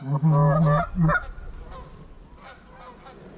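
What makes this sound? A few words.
goose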